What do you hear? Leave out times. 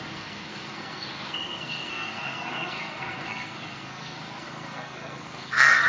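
A flock of crows cawing.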